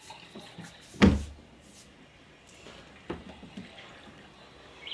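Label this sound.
bird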